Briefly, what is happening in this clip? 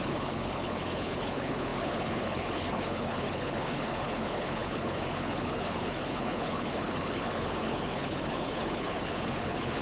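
A diesel engine runs steadily at idle: a constant low hum under an even rushing noise, unchanging throughout.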